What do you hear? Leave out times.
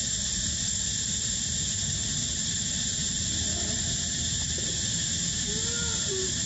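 Steady high-pitched drone of forest insects, with a few faint short rising-and-falling calls from long-tailed macaques scattered through it.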